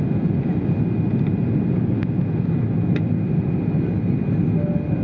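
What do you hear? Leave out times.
Steady airliner cabin noise on descent to land: the low, even rumble of the jet engines and airflow heard from inside the passenger cabin, with a faint steady high tone over it.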